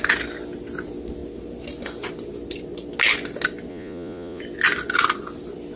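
A hen's egg cracked on a bowl and broken open by hand. A few small shell clicks come at the start, a sharp crack about two and a half seconds in, then more crunchy shell clicks about four and a half seconds in as the shell is pulled apart. A faint steady hum runs underneath.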